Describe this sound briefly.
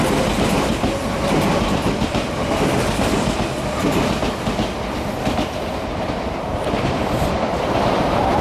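Odakyu 4000 series electric train pulling away from the platform.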